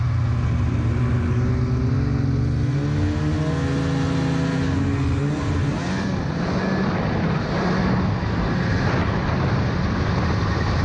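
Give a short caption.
Snowmobile engine speeding up.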